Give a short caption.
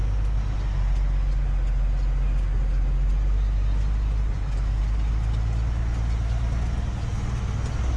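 Cummins ISX15 diesel engine of a tractor-trailer, heard from inside the cab while driving.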